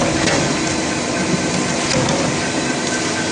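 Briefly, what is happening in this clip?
SAVEMA feeder-conveyor belt and SVM 32i thermal transfer printer running, a steady machine hum broken by several sharp clacks as cartons are fed through and printed.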